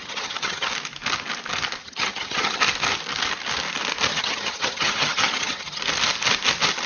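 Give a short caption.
Plastic packets of batter flour crinkling and rustling steadily as they are handled and emptied.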